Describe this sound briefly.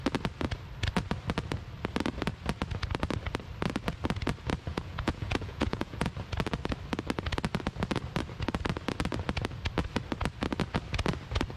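Wide star mine fireworks barrage: shells launching and bursting in a rapid, unbroken run of bangs, heavy in the low end.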